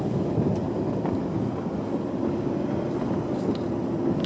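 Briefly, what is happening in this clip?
A vehicle driving slowly along a rough village track: a steady engine and tyre noise.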